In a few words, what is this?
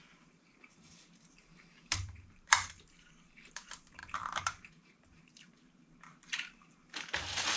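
plastic bag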